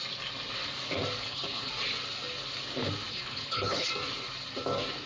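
Sliced onions sizzling in hot oil in a pot on a gas stove as they start to fry, with a metal spoon stirring them and knocking against the pot about five times.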